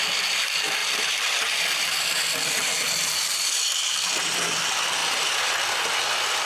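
Model railway J72 tank locomotive running close by, with the whirr of its electric motor and gears and the rattle of its wheels and the passing coaches on the track. The sound is loud and steady throughout.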